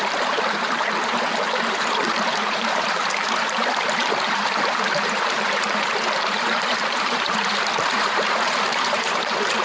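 Shallow rocky upland stream running over stones, a steady babble of water that cuts off suddenly near the end.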